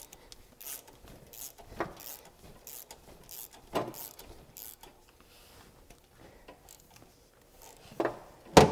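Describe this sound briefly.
Hand socket ratchet clicking in a steady run of quick strokes while a nut on the turbo outlet-to-downpipe clamp is tightened.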